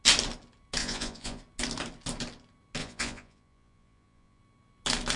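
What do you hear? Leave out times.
Foil wrapper of an SP Authentic hockey card pack crinkling and crackling in hands in a series of short bursts as it is worked at to tear it open; the pack is stubborn and won't open.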